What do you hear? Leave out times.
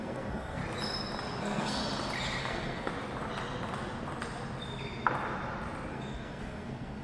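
Sports shoes squeaking briefly on the court floor a few times as players walk.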